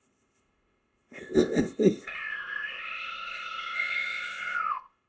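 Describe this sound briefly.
A cat yowling at another cat in a standoff.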